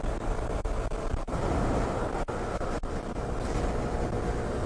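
Honda CT125's 125 cc single-cylinder engine running hard at freeway speed, near its top speed, with a steady note under loud wind rush on the microphone.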